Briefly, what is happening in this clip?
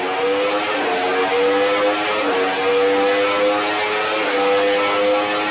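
Aprilia sportbike engine on a motorcycle dynamometer, breathing through an Akrapovič exhaust at wide-open throttle under load.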